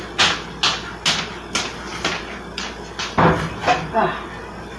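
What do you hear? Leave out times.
Kitchen cupboard doors and things being handled.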